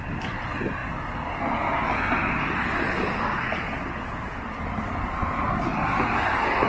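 Cars passing on the adjacent road, their tyre and engine noise swelling and fading away twice.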